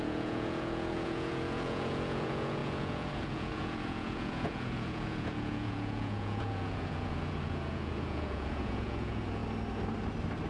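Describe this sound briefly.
Daytona Coupe race car's V8, heard from inside the cockpit at racing speed, with revs rising and falling several times: falling as the car slows for a corner, climbing hard out of it and onto the straight, falling again.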